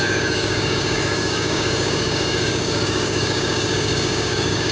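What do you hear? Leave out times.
An engine or motor running steadily at an even pitch.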